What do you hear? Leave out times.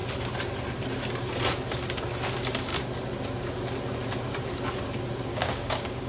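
Plastic mushroom packaging being unwrapped by hand: scattered crinkles and light clicks, a few louder ones here and there, over a low steady hum.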